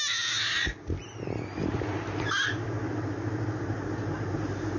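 Infant crying while his face is massaged: a loud, wavering wail that breaks off about a second in, then a brief cry about two and a half seconds in. A steady low hum runs underneath.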